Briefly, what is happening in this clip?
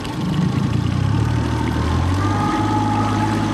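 Mercury tiller-steered outboard motor running.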